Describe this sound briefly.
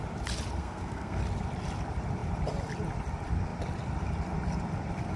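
Wind buffeting the microphone, a steady low rumble.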